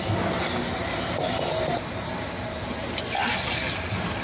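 Fresh cow's milk being poured from a plastic bucket into a small plastic mug to measure the yield. About one and a half seconds in there is a sharp knock with a short ring.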